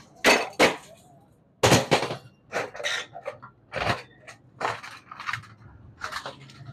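Metal clanks and knocks from hand tools striking and prying at the metal parts of a dismantled CRT television, a dozen or so irregular sharp strikes.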